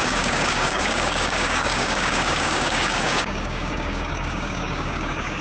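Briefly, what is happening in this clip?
Steady rushing and sloshing of shallow water, stirred up as a plastic toy dump truck ploughs through muddy water.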